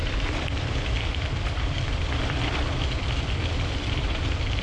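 Wind buffeting the microphone, with the rolling rumble of a bicycle's tyres moving fast on pavement; a steady, loud low rumble with a few faint ticks.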